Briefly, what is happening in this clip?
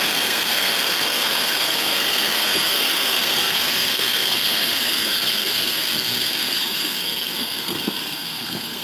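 Steady rushing noise of a diesel locomotive under way, heard from its front end: engine and wind noise mixed.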